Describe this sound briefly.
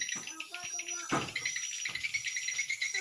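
Edible-nest swiftlet calls, rapid high chirping and twittering trills, played without a break from the swiftlet house's tweeter speakers as a lure sound.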